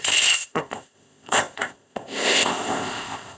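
A scoop clinking against a ceramic bowl of small hard pieces: a cluster of clinks, then a few single sharp clicks, followed by a little over a second of rushing, rustling noise.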